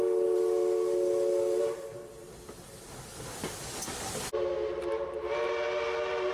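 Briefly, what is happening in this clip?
Steam locomotive's chime whistle blowing a long, loud blast of several notes sounding together, wavering briefly a few times.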